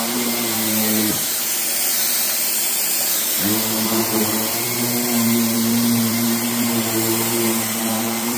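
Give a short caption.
Rotary floor machine scrubbing a shampooed rug with its brush: a steady motor hum and whir.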